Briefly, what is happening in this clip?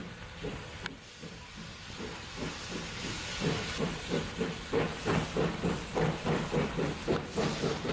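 Small tank steam locomotive starting away with a train of coaches: steam hissing from the open cylinder drain cocks.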